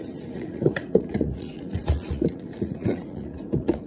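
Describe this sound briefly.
Hands handling things close to the microphone.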